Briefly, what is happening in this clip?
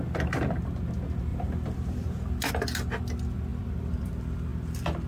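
Die-cast toy cars knocking and clattering against hard plastic containers as they are handled.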